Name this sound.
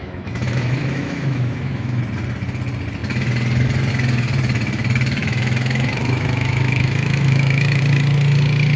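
engine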